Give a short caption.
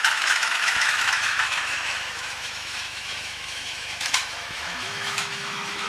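Plarail S-03 300 Series Shinkansen Nozomi battery toy train running on plastic track: the steady whirr and rattle of its geared motor and wheels, swelling each time it passes close, with occasional sharp clicks.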